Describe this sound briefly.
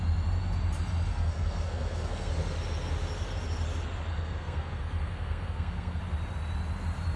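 CSX diesel locomotive idling and rumbling low as it creeps up to a grade crossing. After a break, a freight train of container-carrying well cars rolls past close by, its wheels clattering and rattling over the rails.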